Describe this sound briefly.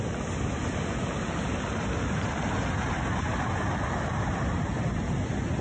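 Rough-sea surf breaking and washing up a pebble beach, a steady rush of water with wind buffeting the microphone.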